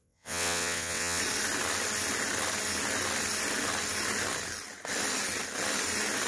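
Electric hand mixer switched on about half a second in, its motor running steadily as the wire beaters whisk eggs, sugar, oil and vanilla into a cake batter in a glass bowl, with two brief dips near the end.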